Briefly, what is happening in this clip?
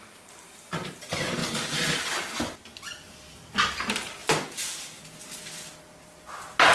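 Metal baking tray handled at an oven: a series of clattering knocks and scraping rustles.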